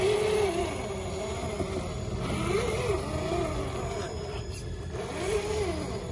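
Traxxas TRX-4 2021 Ford Bronco RC crawler's electric motor and gearbox whining in about four short throttle bursts, the pitch rising and falling each time as it crawls over dirt and roots.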